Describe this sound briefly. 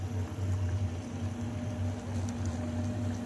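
HO scale model ore train running past, its DM&IR SD-9 locomotives on modified Athearn drives giving a steady motor and gear hum.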